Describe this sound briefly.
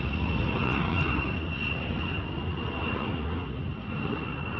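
Jet airplane engines.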